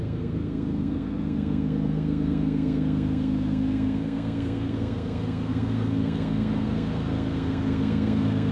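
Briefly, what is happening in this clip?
Nissan GT-R R35's twin-turbo V6 exhaust running at low revs, a deep steady burble whose pitch shifts slightly now and then.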